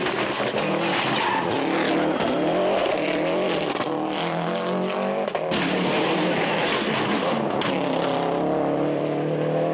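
Subaru Impreza 555 rally car's turbocharged flat-four engine revving hard through the gears on a tarmac stage, its pitch rising and falling as it shifts, with several sharp cracks in between. The sound cuts off abruptly near the end.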